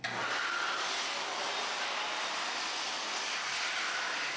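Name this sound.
hand dryer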